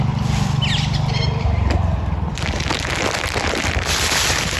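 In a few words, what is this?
outdoor ambience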